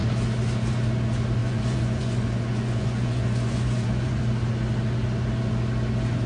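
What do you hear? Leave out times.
A steady low electrical hum from a running kitchen appliance.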